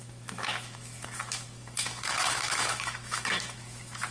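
Tarot cards being shuffled by hand: a single tap about a second in, then a burst of rapid card-on-card riffling and rustle around two seconds in, and another tap near the end.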